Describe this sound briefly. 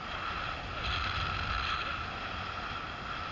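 Paraglider in flight: wind buffeting the microphone as an uneven low rumble, with a high whistling tone that swells and fades.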